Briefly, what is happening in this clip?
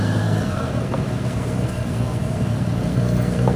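Triumph Street Triple R's inline-three engine running while ridden on a gravel road.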